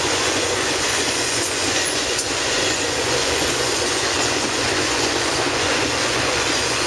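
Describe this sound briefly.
Intermodal freight train's cars rolling past, a steady noise of steel wheels running on the rails.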